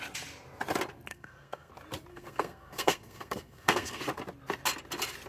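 Cardboard toy boxes being handled and shifted on a store shelf: an irregular string of knocks, taps and scrapes.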